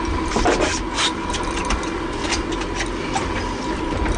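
Twin Yamaha V8 outboard engines idling steadily, a low rumble with a faint steady hum. A couple of light clicks sound in the first second or so.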